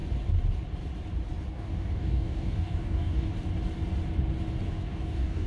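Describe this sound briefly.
Steady road and tyre noise on a wet highway, heard inside the cabin of a Tesla electric car: a low rumble with a faint hiss and a steady faint hum.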